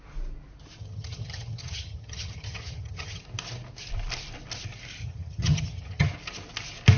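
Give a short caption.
Silicone pastry brush swishing and scraping over parchment paper in a metal springform pan, spreading melted butter in many quick strokes. A few louder knocks come in among the strokes, two of them close together late on.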